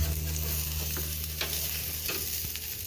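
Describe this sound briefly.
Sauced pork spare ribs and vegetables sizzling on a grill grate.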